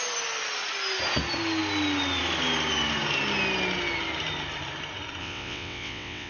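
DeWalt angle grinder with a cut-off wheel coasting down after being switched off, its whine falling steadily in pitch and fading over several seconds. A single sharp clack about a second in.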